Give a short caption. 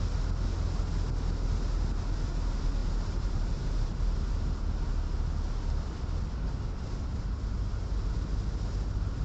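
A car driving along a country road: steady road and tyre noise over a deep rumble, with no sudden events.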